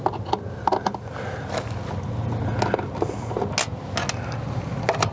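Scattered light metal clicks and clinks as screws and the access cover over the heating element of a Suburban RV water heater are worked loose and handled, over a steady low hum.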